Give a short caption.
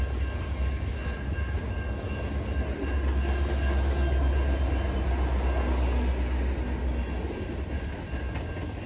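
Freight train cars rolling past close by: a steady, loud low rumble of steel wheels on rail.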